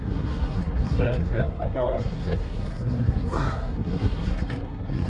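Wind buffeting the microphone on an open boat, a steady low rumble, with faint voices about one and a half seconds in.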